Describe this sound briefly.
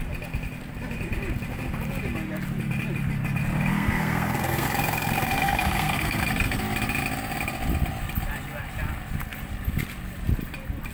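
Motorcycle engines running and moving off in a crowded parking lot, with people talking indistinctly around them.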